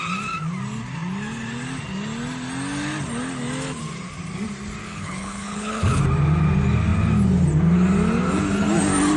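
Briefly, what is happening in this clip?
Turbocharged Chevrolet Chevette drift car sliding, its engine revving up and down over and over with tyres squealing.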